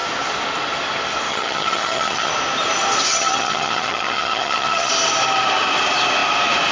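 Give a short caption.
Washington Metro 7000-series train pulling into the platform: a high, steady whine over the rumble of the wheels on the rails, growing louder as it approaches.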